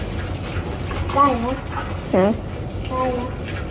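Water from a garden hose pouring into a large aluminium pot of husked corn cobs, a steady splashing gush as the pot fills. A few short spoken phrases come over it in the middle.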